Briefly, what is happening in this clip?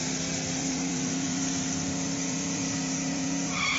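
Loud burnout by a Chevrolet Nova: the engine is held at high revs while the rear tyres spin on the tarmac.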